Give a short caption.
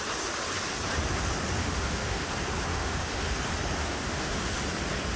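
Pickup truck driving through floodwater: a steady rushing hiss of water spraying off the tyres and body over the low drone of the engine and road.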